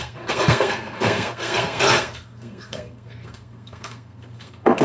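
Dishes clattering as plates and a bowl are handled and moved on a table, a busy rattle for the first two seconds, then lighter handling and a single sharp knock near the end.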